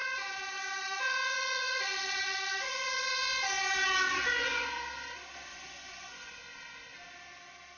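Fire-service water tanker truck passing with its two-tone siren on, the siren switching between a high and a low tone a little under once a second. About three and a half seconds in, the truck passes close with its diesel engine rumbling and the siren's pitch drops. The siren then fades as the truck drives away.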